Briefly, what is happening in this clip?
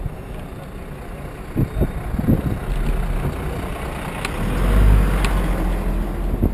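Fire engine's engine running, a low rumble that swells as the bicycle passes close by it, with wind noise on the microphone and a couple of sharp clicks late on.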